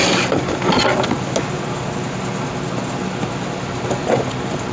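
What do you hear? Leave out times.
Plastic action-figure boxes and packaging handled on a wooden table: irregular clicks, taps and knocks, some sharp, with stretches of quieter handling between them.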